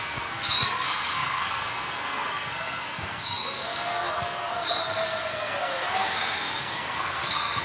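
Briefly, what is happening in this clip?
Volleyball tournament hall ambience: many voices talking at once, volleyballs bouncing and being struck on the courts, and several short high squeaks, echoing in a large hall.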